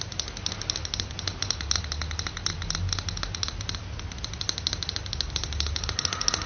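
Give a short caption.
Close-miked crinkling and rapid small crisp clicks as an Apple 20 W charger is unwrapped from its wrapping and handled.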